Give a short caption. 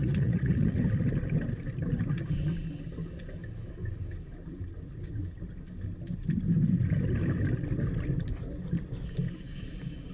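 Scuba diver's regulator breathing heard underwater: a short hissing inhale.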